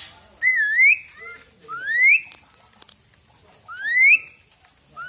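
Asian pied starling (jalak suren) singing loudly: about five clear whistles spaced a second or two apart, most of them rising upslurs, one with a dip before the rise. A short hiss at the very start.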